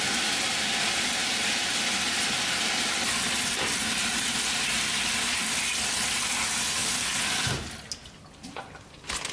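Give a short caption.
Kitchen tap running steadily into a stainless steel sink, the water splashing over hands and a bowl as fresh seafood is rinsed.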